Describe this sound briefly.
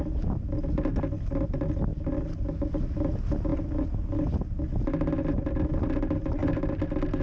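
Cargo bike riding along a snow-covered street: a loud, steady hum with frequent short knocks and rattles as it goes over the snow.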